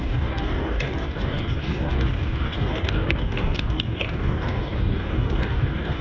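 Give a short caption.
Steady low rumble of wind buffeting the microphone of a camera riding on a moving bicycle.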